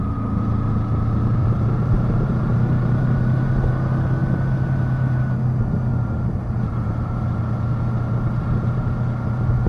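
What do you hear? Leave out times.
Kawasaki Ninja 250's parallel-twin engine running steadily.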